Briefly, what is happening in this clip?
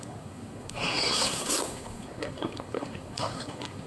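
Close-up eating sounds of spicy instant noodles.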